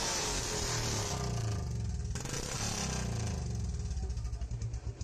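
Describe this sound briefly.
Royal Enfield Classic 350 Reborn's single-cylinder engine running through a Long Punjab aftermarket silencer, very loud, with a low pulsing beat at idle.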